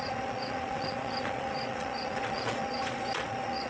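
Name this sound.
arc welder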